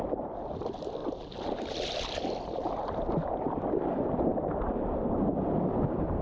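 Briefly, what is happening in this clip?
Ocean water rushing and splashing around a surfer's waterproof-housed camera, with wind on the microphone.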